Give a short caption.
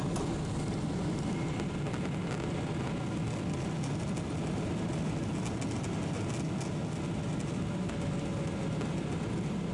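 Steady loud rumble heard inside the cabin of a Boeing 777-300ER during its landing rollout on the runway, engine and rolling noise with no sudden changes.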